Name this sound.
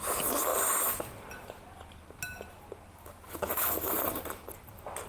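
eating noodles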